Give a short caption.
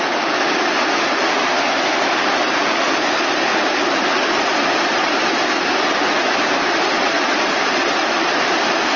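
Floodwater pouring over a low concrete dam and churning in whitewater below it: a steady rushing of water, the river swollen in flood.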